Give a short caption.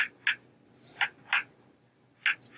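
Stylus tip tapping and clicking on a tablet screen during handwriting.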